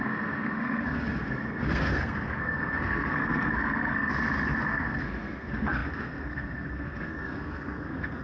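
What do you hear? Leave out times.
Scania city bus heard from inside the passenger cabin while driving.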